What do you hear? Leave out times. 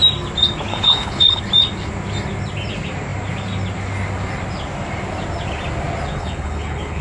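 Ducklings peeping in short, high chirps again and again.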